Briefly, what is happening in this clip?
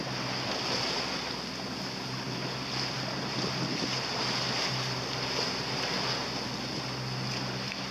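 Rigid inflatable boat under way, its engine running at a steady drone, with water rushing and splashing along the hull and wind buffeting the microphone.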